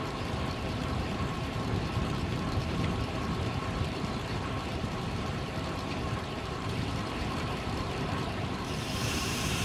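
Steady wind rush and road noise from riding a bicycle on a road, with a bright hiss that joins about eight and a half seconds in.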